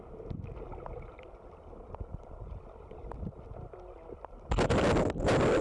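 Muffled underwater sound through a snorkeler's waterproof camera housing: a low rumble with scattered small clicks and knocks. About four and a half seconds in, a loud rush of splashing as the camera reaches the churned water at the surface, lasting about a second.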